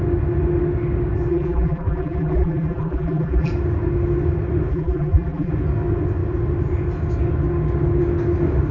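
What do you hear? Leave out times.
Hitachi Class 385 electric train's traction motors whining steadily beneath the floor while the train runs, over a continuous rumble of wheels on the rails.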